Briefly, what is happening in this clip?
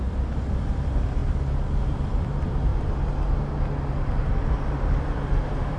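A car's engine and road noise heard from the moving car: a steady, loud low hum with passing traffic.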